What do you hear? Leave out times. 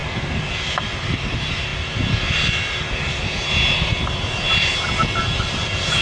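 Jet airliner turbofan engines running: rushing jet noise with a steady high whine.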